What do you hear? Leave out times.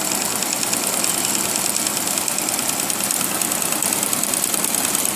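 Weeden Model 8 toy steam engine running under steam: a fast, even clatter as the flywheel spins, over a steady high hiss.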